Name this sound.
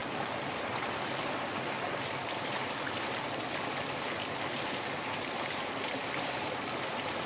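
running water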